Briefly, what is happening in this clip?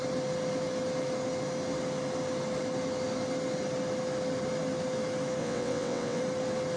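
A few plastic knocks as the lid is fitted.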